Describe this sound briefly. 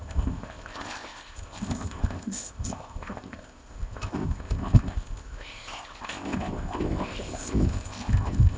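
Water lapping and slapping against the hull of a drifting fishing boat, with irregular low thumps and short hissy washes.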